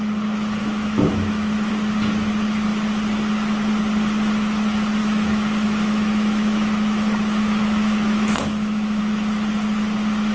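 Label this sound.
welder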